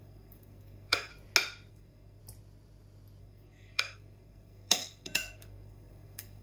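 Metal spoon clinking against a ceramic mixing bowl and a glass baking dish while spinach and ricotta mix is scooped and spread: five sharp clinks, each with a short ring. Two come just over a second in and three between about four and five and a half seconds.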